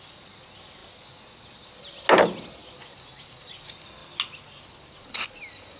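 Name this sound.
utensils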